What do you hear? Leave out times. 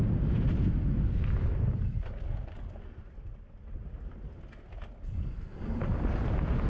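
Downhill mountain bike riding a rough, wet trail: loud wind rumble over the microphone mixed with tyre and frame noise.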